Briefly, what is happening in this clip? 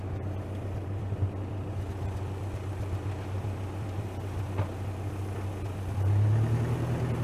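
Massey tractor engine running steadily.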